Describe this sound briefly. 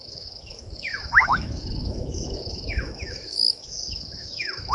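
Crickets trilling steadily and high.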